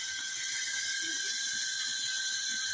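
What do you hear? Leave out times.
Luchi deep-frying in a pan of hot oil: a steady high sizzle.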